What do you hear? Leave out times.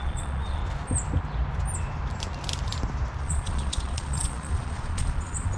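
Steady hiss and patter of light rain.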